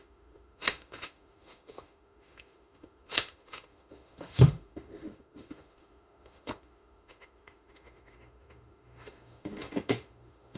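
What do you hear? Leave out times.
Paper and craft tools being handled on a desk.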